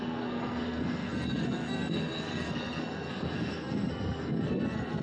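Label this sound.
engine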